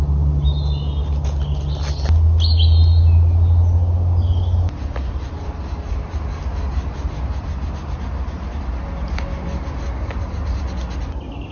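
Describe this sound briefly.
Small songbirds chirping and singing in woodland over a steady low rumble.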